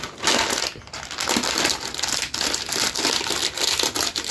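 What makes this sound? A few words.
snack packet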